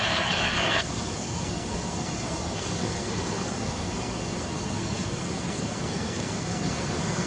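Airbus A320-214's CFM56 jet engines running with a steady rush as the airliner lines up on the runway. A crackly air-band radio transmission cuts off about a second in.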